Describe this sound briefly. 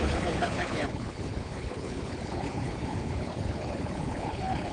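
Outdoor ambience of a busy coach park: a steady rush of vehicle and wind noise with indistinct voices in the background.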